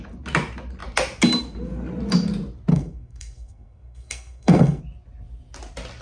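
Scattered clicks and knocks from a racquet stringing machine's tensioner and clamps as the last cross string is tensioned and released, the loudest knock about four and a half seconds in.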